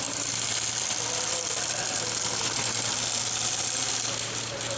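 JOOKE automatic pattern (template) sewing machine stitching at speed: a fast, steady needle rattle over a low hum. The stitching eases off near the end, followed by a sharp click.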